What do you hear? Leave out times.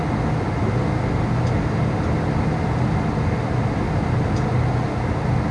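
Steady cockpit noise of a Beechcraft Premier 1A business jet on final approach: a constant low hum from its twin Williams FJ44 turbofans mixed with the rush of airflow, unchanging throughout.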